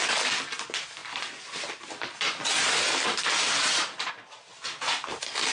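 A cardboard shipping mailer being torn open by hand: rough ripping and crinkling of the paper packaging, with the longest, loudest tear from about two and a half to four seconds in.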